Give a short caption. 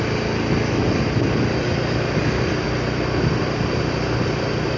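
A vehicle's engine running steadily with tyre and road noise as it drives along a smooth asphalt road.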